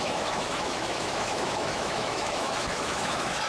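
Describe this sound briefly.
Steady rain falling, an even hiss with faint scattered drop ticks.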